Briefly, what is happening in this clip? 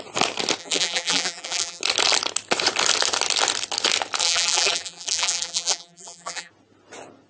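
Clear plastic piping bag crinkling and tearing as it is peeled off a lump of slime.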